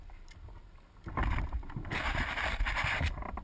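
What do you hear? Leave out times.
Boat motor running with the boat under way and water splashing along the hull, heard in several short cut-together clips.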